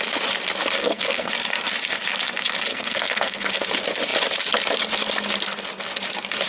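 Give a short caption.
Brown paper gift wrapping being torn open and crumpled by hand: a steady run of irregular crinkling and tearing crackles, fairly faint.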